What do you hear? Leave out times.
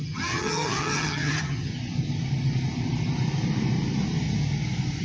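Small electric quadcopter motors and propellers of a homemade RC boat running with a steady buzz.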